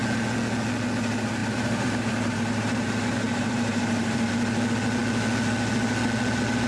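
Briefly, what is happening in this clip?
Caterpillar D11R chip dozer's Cat 3508B V8 diesel running steadily, with a steady high whine over the engine note.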